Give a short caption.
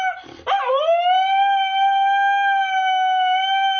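A husky howling.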